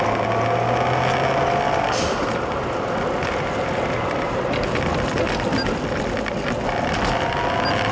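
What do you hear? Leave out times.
Suzuki Kei Sport's small turbocharged engine heard from inside the car and sped up to double speed.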